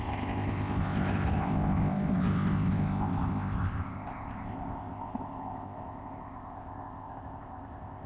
Marine Dr, Scarborough, UK - vehicles on a cobbled road ...
vehicles on a cobbled road ... traffic on Marine Drive Scarborough ... open lavalier mics clipped to a sandwich box ... bird calls from herring gulls ... after a ten minutes a peregrine falcon parked in the cliffs above the road and was distantly vocal for some time ... occasional voices and joggers passing by ...